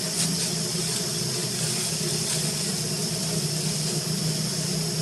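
Steady outdoor insect chorus, a continuous high buzz that holds at one pitch, over a constant low hum.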